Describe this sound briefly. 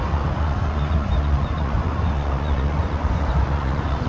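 A steady low rumble that holds at an even level throughout.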